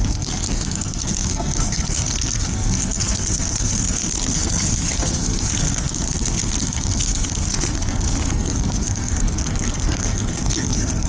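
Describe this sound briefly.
A flock of Canada geese splashing and dabbling in the shallows, with goose calls, over a steady low rumble.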